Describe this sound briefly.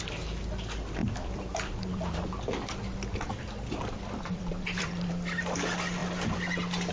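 Bow-mounted electric trolling motor running with a steady hum that steps up and down in pitch, over scattered small clicks and taps of rod and reel handling.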